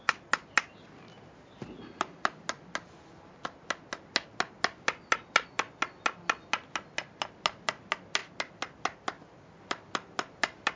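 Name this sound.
knife tapping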